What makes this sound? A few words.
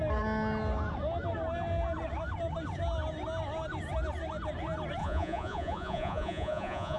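siren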